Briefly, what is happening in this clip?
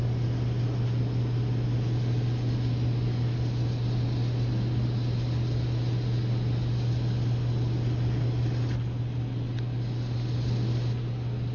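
A steady low hum, unchanged throughout, with a few faint ticks.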